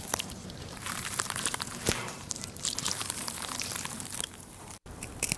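Dry, papery garlic skin crackling and crinkling as a knife tip cuts into it and peels it away from the cloves: a dense run of small crisp crackles, with a brief break about four and a half seconds in.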